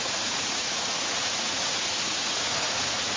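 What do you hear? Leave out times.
Waterfall pouring down a rock cliff and splashing onto the beach.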